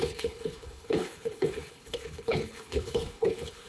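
Chicken wings being stirred and tossed in sauce in a pan: a cooking utensil knocking and scraping against the pan in repeated, uneven knocks, two or three a second.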